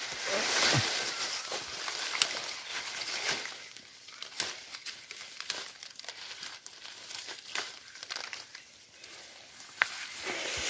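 Leaves and twigs of a shrub rustling, crackling and snapping as someone picks from it by hand: a dense rustle at first, then scattered sharp snaps.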